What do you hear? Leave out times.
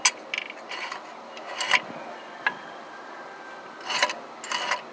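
Irregular metallic clicks and clinks of hardware and tools handled against a steel engine mount plate and its studs.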